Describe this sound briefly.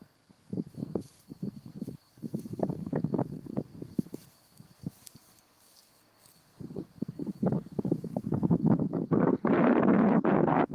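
Wind gusting over the microphone and rustling the grass around it: a couple of short gusts after a quiet start.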